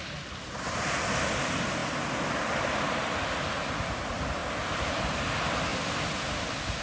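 Ocean surf breaking and washing up a sandy beach: a rush of water that swells about half a second in and slowly ebbs away near the end.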